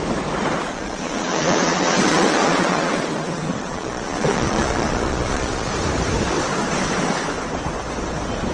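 Small waves washing in and out on a sandy shore, swelling and fading, with wind buffeting the microphone and a low rumble that grows near the end.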